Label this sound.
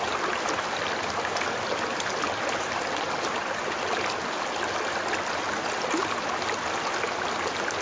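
stream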